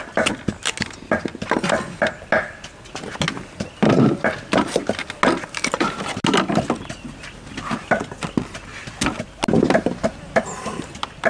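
Cleaver chopping chunks of white root vegetable on a thick round wooden chopping block: irregular sharp knocks, two or three a second.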